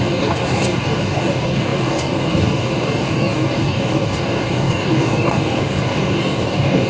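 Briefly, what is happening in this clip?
Steady machine hum in a small room, like an air conditioner or fan running, with a few brief faint clicks from eating with chopsticks.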